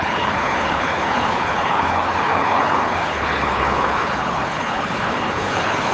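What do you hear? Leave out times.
Steady noise of heavy construction machinery running, with a backup alarm giving repeated high beeps at an even rate.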